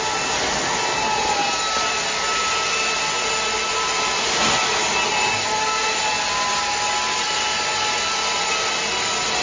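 Carpet steam-cleaning extractor's vacuum running steadily through a VANTOOL wand as it is drawn across wall-to-wall carpet, sucking up the water. It is a steady rushing noise with a few faint whistling tones in it.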